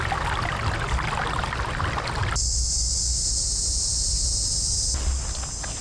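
Jungle ambience: scattered small chirps and ticks, then a loud, steady, high-pitched insect drone. The drone cuts in abruptly a little under two and a half seconds in and stops just as suddenly about two and a half seconds later, leaving a soft even hiss.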